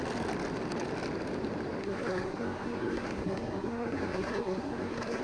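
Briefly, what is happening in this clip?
Steady rushing of a swollen river running high and fast in flood, with a few faint ticks over it.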